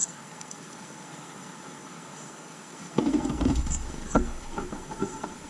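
A chickadee landing and working at a plastic tube feeder: about two and a half seconds in, a couple of seconds of knocking, scrabbling and rattling with deep thumps. Short, high, thin bird chirps sound once near the start and twice during the rattling.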